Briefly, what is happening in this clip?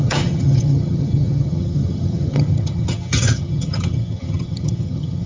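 A few light metallic clicks and scrapes as a sheet-metal drive cage is slid back into its bay in an opened all-in-one PC chassis and pressed into place, over a steady low hum.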